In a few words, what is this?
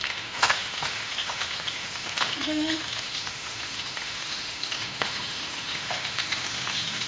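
frying food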